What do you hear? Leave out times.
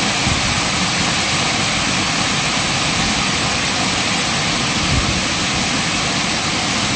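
Waterfall pouring into a plunge pool close by: a loud, steady rush of falling water that does not change.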